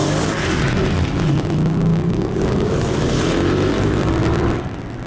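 BMW M3 GT4 race car's V8 engine revving hard through a corner, its pitch rising twice as it accelerates. It drops away and turns quieter about four and a half seconds in.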